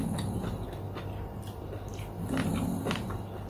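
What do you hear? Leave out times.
Close-up eating sounds of beef soto with noodles: chewing, slurping, and clicks of a spoon and fork against the bowl.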